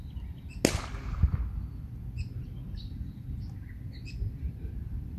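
Small birds chirping over a low, uneven rumble, with one sharp crack about half a second in, the loudest sound, followed by a duller knock half a second later.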